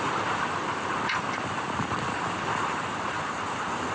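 Sony Vaio P11Z netbook being switched on: a steady hiss with a short click about a second in. The owner takes the clicking for a sign that the hard drive may be failing.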